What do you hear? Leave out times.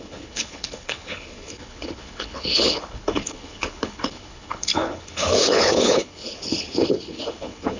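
Close-miked eating of a sauce-covered chicken thigh: wet biting and slurping, and sticky chewing with many small clicks and lip smacks.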